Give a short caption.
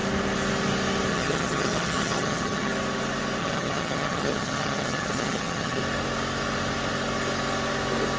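A machine running steadily at one constant speed: a continuous hum with a steady higher whine on top, never changing in pitch or level.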